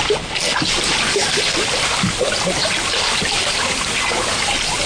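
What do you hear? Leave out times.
Small waves lapping and splashing irregularly onto a pebbly sea shore.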